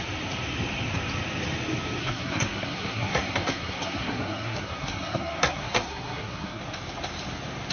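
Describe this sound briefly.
Northern Class 331 electric multiple unit accelerating past.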